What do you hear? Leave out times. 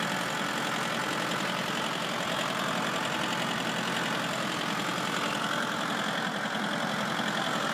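Ford 1910 tractor's three-cylinder diesel engine running steadily, its speed and loudness holding even.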